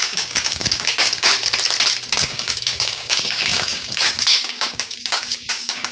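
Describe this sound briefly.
Close handling noise on a phone's microphone: continuous rustling and scraping with rapid small knocks as fingers and paper rub against it.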